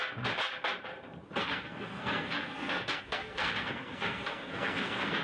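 Aluminium stage truss sections clattering and rattling as they are carried and handled, a dense run of metallic knocks and scraping that drops off sharply near the end.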